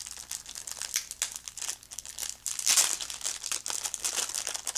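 Plastic cigar packaging crinkling and crackling as it is opened and a cigar is pulled out, with a louder burst of crackling about three seconds in.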